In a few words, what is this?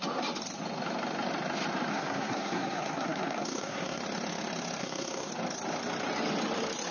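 tractor engine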